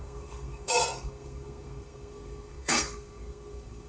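Two light clinks about two seconds apart, the first with a short ring: a measuring spoon tapping against a seasoning container while seasoning is spooned onto raw chicken wings.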